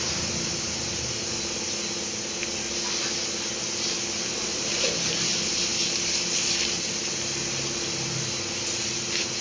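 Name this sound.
background noise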